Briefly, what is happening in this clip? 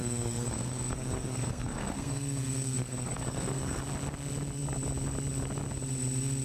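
Quadcopter's electric motors and propellers buzzing in flight, heard from a camera mounted on the craft.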